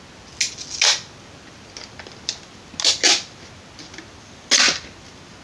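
Clear packing tape being pulled off its roll in several short, sharp rips, with brief pauses between tugs.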